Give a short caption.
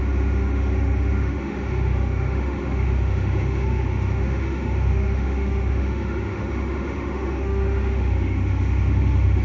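Versatile 365 tractor's Cummins diesel engine running steadily under way, heard from inside the cab as a deep, even drone.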